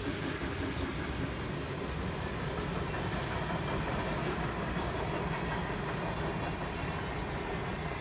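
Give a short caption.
Freight train's tank cars and covered hopper cars rolling past close by: a steady, loud rumble of steel wheels on rail with some clickety-clack.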